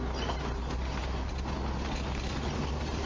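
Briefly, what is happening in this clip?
Dodge Charger's engine running steadily while the car cruises along a road. Its low note shifts in pitch a few times with changes in speed.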